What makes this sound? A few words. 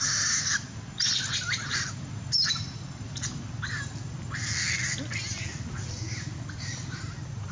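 animal calls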